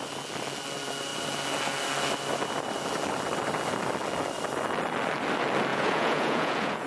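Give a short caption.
Multirotor drone's electric motors and propellers running steadily in flight, heard from the camera carried on the drone, mixed with a constant rush of air over the microphone. A faint whining tone comes and goes.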